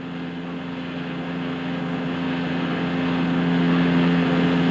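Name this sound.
outboard motor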